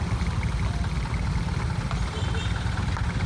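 Low, steady rumble of motor vehicles running on a gravel road: a car and motorcycles close by, with a couple of faint ticks.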